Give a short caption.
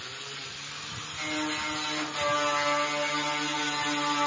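Handheld power tool's motor whining steadily as it is worked against the rusty metal frame of a tricycle to take the rust off.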